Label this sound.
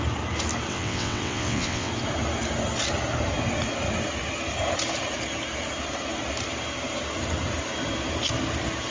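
car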